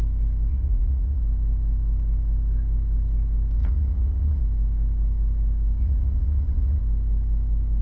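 Deep, steady electrical hum that does not change, with a single faint click about three and a half seconds in.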